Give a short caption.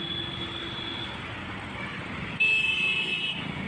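Vehicle horns honking in traffic.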